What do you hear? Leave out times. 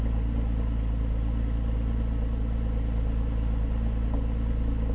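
Cold start of a 2006 Porsche 911 (997) Carrera 4S's 3.8-litre flat-six.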